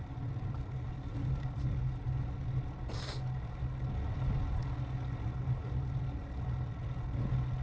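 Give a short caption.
A vehicle engine running at a steady cruise with constant road and wind noise, a low hum with a steady pitch.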